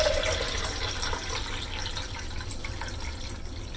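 Water pouring in a faint, steady trickle from a plastic measuring jug into a glass beaker.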